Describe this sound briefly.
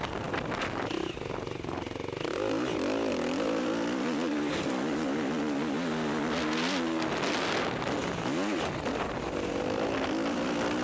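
Motocross dirt bike engine, heard from on board, revving up and down over and over as the rider accelerates and backs off around a dirt track, with a constant rush of noise over it.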